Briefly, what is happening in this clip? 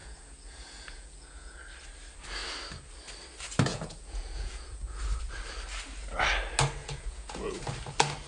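Irregular clicks, knocks and handling noise as a steel threaded rod and a wall clamp are fitted around a metal vent pipe, with a low rumble underneath.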